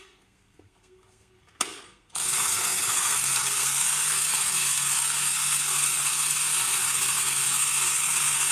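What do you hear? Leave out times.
Westpoint electric blender's grinder jar running full of dry roasted whole spices.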